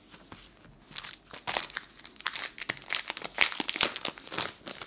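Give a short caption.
Paper sheets of a sticker book being turned and handled: light taps and rustles throughout.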